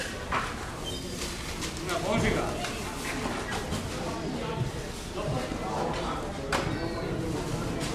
Soundscapes > Urban
The fish market of Venice, il Mercato Di Rialto, in the morning; the walla of people sell / buy fish, general market ambiance, seagulls, plastic bags... Recorded in the morning, winter 2025. AB omni stereo, recorded with 2 x EM272 Micbooster microphones & Tascam FR-AV2